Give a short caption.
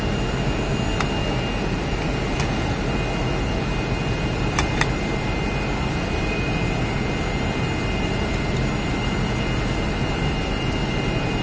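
Steady mechanical background noise, like a fan or running machinery, with a few short metallic clicks of steel pins and parts being fitted into a cycloidal reducer housing.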